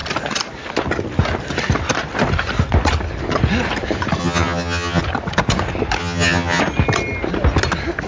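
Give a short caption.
Horse hooves clopping irregularly on hard ground.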